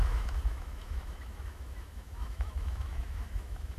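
Low wind rumble buffeting the camera microphone while skiing, with a short scrape of skis on snow in the first half-second as the skier slows into the lift line, then a few faint clicks of skis and poles.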